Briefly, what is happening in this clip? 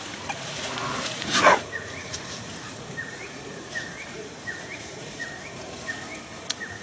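Dry leaf litter rustling under a newborn macaque.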